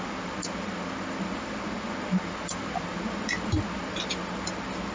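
Scattered clicks of a computer mouse and keyboard: about a dozen short, sharp taps at irregular spacing, over a faint steady hum.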